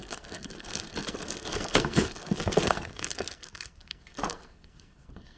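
Protective packaging sheet being peeled off and handled, crinkling and rustling densely for about four seconds. It then goes quieter, with one short rustle nearly four and a half seconds in.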